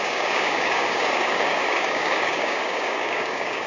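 Congregation applauding, a dense, steady clapping that slowly fades toward the end.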